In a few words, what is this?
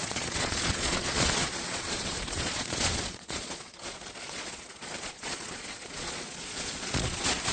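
plastic bag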